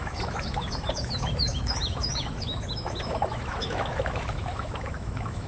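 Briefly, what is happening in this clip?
Waterside ambience: water lapping and trickling.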